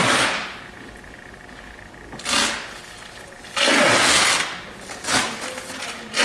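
Elastoplast elastic adhesive tape being pulled off its roll and wrapped around a horse's leg bandage, tearing free in five short pulls, the longest about four seconds in.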